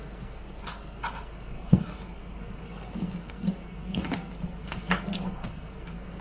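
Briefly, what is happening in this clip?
Kitchen tap running into a stainless steel sink while plastic syringes and measuring cups are rinsed under it, with repeated sharp clicks and knocks of the plastic items being handled.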